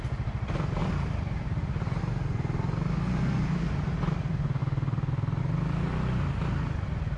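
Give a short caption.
Suzuki Raider R150 Fi motorcycle's single-cylinder four-stroke engine running on the move, its pitch rising and falling with the throttle, under a steady rush of road and wind noise.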